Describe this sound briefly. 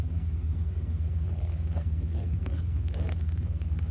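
Boat motor running steadily underway, a low drone at an even pitch.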